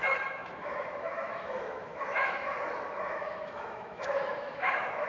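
A dog barking over and over, with the loudest barks about half a second, two and four and a half seconds in.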